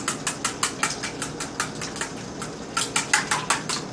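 Eggs being whisked in a bowl: quick, regular clicks of the whisk against the bowl, about six a second. The clicks slow for a moment midway, pick up again, then stop shortly before the end.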